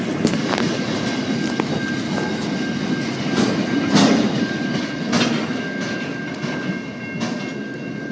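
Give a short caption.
Freight train wagons rolling past: a steady rumble with the clatter of wheels over rail joints, broken by sharp clanks.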